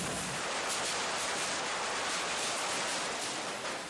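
Hand-held correfoc fire fountains (carretilles) spraying sparks with a very loud, continuous rushing hiss and crackle.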